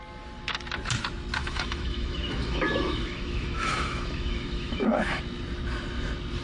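Light metal clicks and taps from tools and hardware being handled while replacing boom-mower stump-jumper blades. A cluster of them comes about a second in, and a short low sound about five seconds in.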